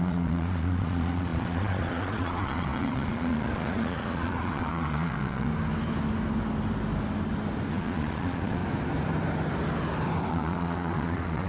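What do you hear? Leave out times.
Road traffic passing.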